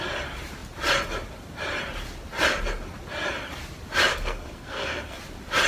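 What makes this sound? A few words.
breathing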